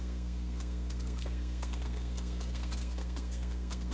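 A steady low hum with scattered light clicks and taps throughout.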